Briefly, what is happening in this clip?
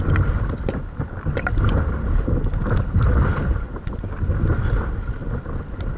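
Water lapping and splashing against the nose of a paddleboard under way, a continuous low rumble with scattered sharp drip and splash clicks.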